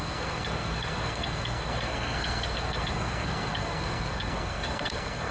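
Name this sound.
ticking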